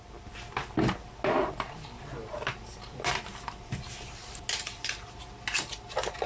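A plastic cutting mat and paper cards being set down and handled on a desk: a few sharp knocks and taps with light rustling between. The loudest knocks come about a second in and just after three seconds in, with quicker, lighter taps near the end.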